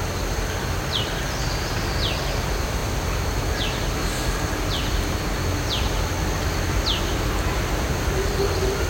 Soundscapes > Nature
Countryside, Tran An - Vietnam.
Recording of Vietnamese countryside in Tran An. 6/1/25
Countryside, fieldrecording, birdsong